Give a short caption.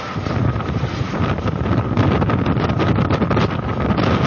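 Strong windstorm gusts buffeting the microphone.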